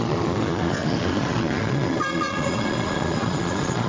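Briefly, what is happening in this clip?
Engines of a convoy of drift cars driving through a city street, heard from high above as a steady, dense engine noise whose pitch rises and falls as the cars accelerate.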